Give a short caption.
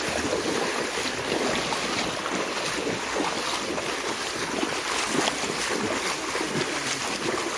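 Continuous splashing and sloshing of water as people wade through a shallow stream, pushing a two-pole hand net through it.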